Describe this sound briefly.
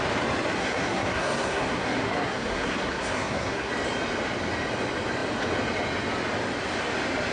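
Double-stack intermodal container train rolling past: a steady rumble and rattle of the well cars on the rails.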